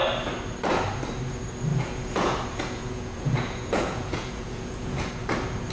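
A nunchaku being twirled and caught, with a sharp knock about every one and a half seconds as the stick is caught: four main knocks, with fainter ones between them.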